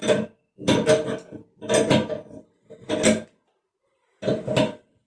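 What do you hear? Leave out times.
Metal tools and fittings clinking and rattling in a run of short bursts as work goes on at the connections under an electric water heater.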